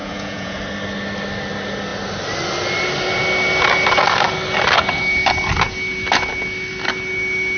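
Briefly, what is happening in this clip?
Pink Hetty canister vacuum cleaner running with a steady hum, as its floor tool is pushed over a dirt and gravel path. Grit and small stones clatter and crackle through the nozzle and hose in bursts.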